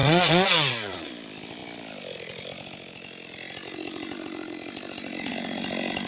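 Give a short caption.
Petrol chainsaw making the back cut on a felling cut through a large conifer trunk.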